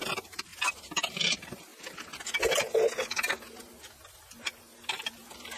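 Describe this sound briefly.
Workshop work noise.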